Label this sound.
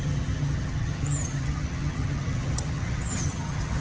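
bird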